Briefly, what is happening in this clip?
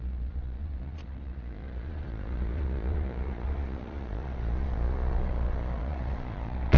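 Steady, low outdoor rumble of wind and distant traffic that swells and fades.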